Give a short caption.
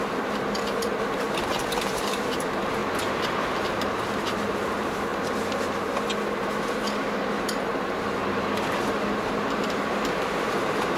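Steady road and engine noise heard inside a moving car's cabin, a constant hum and rush with many light clicks and rattles scattered through it.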